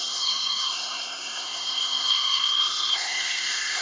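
Dental surgical drill whining steadily as it cuts maxillary bone for a lateral sinus window. Its pitch dips briefly about a second in, then climbs back. It cuts off about three seconds in, leaving a hiss.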